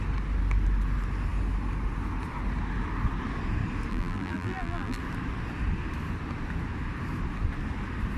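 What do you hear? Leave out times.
Steady city street noise: road traffic with a low rumble, heard while walking along a sidewalk.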